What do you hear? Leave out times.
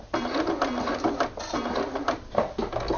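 Bernina sewing machine stitching at a steady speed in two long runs.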